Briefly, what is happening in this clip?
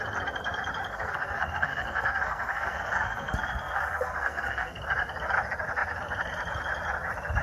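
Dense chorus of many frogs calling together.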